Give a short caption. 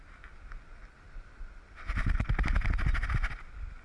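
Wind and breaking surf, muffled through a dog-mounted GoPro's waterproof housing, with small knocks as the camera jostles on the walking dog.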